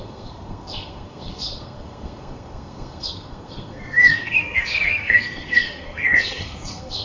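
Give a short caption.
Songbirds singing.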